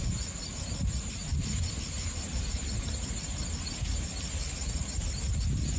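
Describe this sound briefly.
Insects chirping in the field: a steady high buzz with quick, regular pulses.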